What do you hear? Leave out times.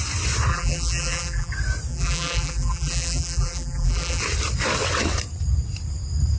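Insects calling.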